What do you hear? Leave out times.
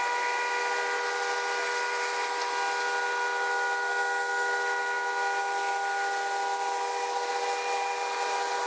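Steady, loud rushing hiss of fire-hose water streams, with several steady whining tones from fire engines running their pumps.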